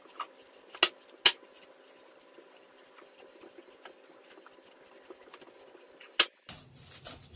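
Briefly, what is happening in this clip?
A gloved hand kneads a sticky mix of egg white, desiccated coconut and powdered sugar in a glass bowl: soft rubbing and squelching, with a few sharp taps against the glass, over a faint steady hum.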